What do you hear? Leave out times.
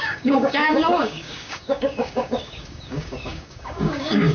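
Chickens clucking in short calls.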